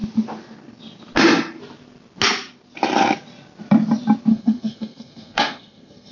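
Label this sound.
pouring water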